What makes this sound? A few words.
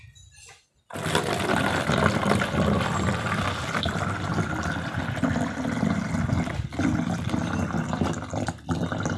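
pouring water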